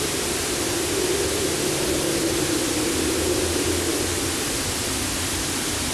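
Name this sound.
static noise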